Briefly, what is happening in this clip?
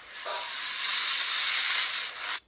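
Slime being squashed by a metal potato masher in a plastic tub.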